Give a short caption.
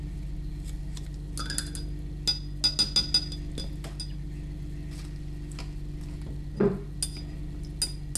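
A paintbrush clinking against a cup or the paint tin as it is rinsed and tapped off.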